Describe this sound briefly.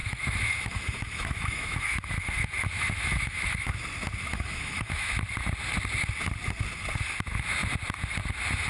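Windsurf board sailing fast over choppy water, with wind rushing over the camera microphone and spray hissing. Rapid, irregular slaps and knocks as the hull skips across the chop.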